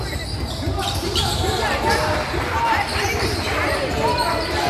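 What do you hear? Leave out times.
A basketball being dribbled on a hardwood gym floor, with frequent short high squeaks of sneakers on the court and the voices of players and spectators, echoing in a large gym.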